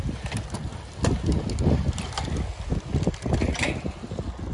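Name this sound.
wind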